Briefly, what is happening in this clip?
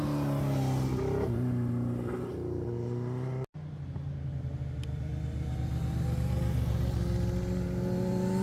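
Motorcycle engines passing on a winding road, the engine note falling and rising repeatedly as the bikes slow for and accelerate out of hairpin bends.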